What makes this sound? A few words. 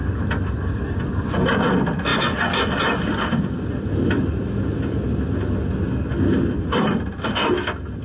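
ATV engine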